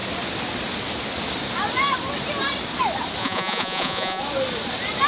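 Steady rush of a fast-flowing muddy stream, with water splashing as boys swim and thrash in it. From about halfway, boys' shouts and calls rise and fall over the water.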